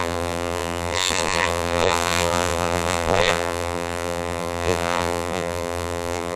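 Scattered clicks and light knocks from handling a small ice-fishing rod and reel, in a quick cluster about half a second in, a sharp click a little later and another cluster around three seconds in, over a faint steady hiss.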